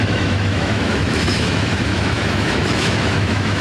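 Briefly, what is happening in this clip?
FEC freight train of double-stack container well cars rolling past: a steady rumble of steel wheels on rail, with scattered clicks as the wheels pass over the rail joints.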